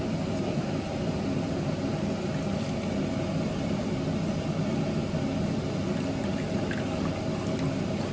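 Soy sauce and then vinegar poured in a thin stream into a small ceramic bowl, over a steady low background hum.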